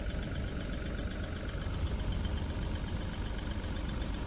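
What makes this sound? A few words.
car engine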